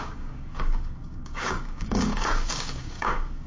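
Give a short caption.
Packaging of an Upper Deck Clear Cut hockey card pack being handled and torn open by hand: a string of irregular crinkles and rips.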